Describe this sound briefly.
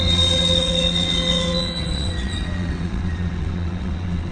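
Metrolink commuter train slowing into a station.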